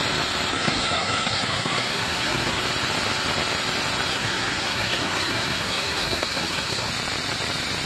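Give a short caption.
Automatic buffing machine running, its rotating wheel polishing a stainless steel tea kettle pressed against it by a robot arm: a loud, steady rushing noise with a low hum under it, changing in character several times.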